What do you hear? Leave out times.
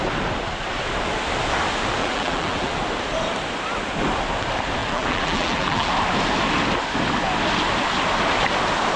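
Sea surf breaking and washing up the shore, with wind buffeting the microphone.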